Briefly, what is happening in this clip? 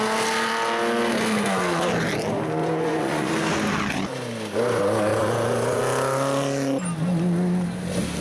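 Hillclimb rally cars' engines revving hard as they climb past one after another, the pitch rising through each gear and dropping at every shift, with a few abrupt jumps from one car to the next.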